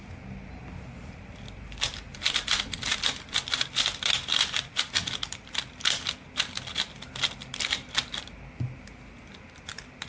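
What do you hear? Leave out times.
Plastic layers of a 3x3 speedcube clacking as they are turned fast by hand during a solve, in two runs of rapid turns.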